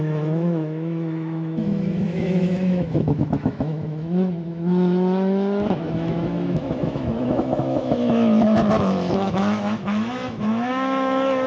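Rally car engines revving hard, one car after another, the pitch climbing and dropping with the gear changes and switching abruptly from one car's sound to the next.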